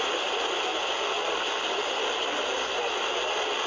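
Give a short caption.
Small Sony pocket radio's speaker giving steady static hiss from weak, distant AM reception, with a faint voice from the station under the noise.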